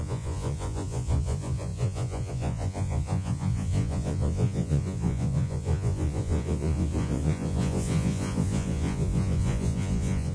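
Train running: a steady low rumble with a fast, even rhythmic pulse.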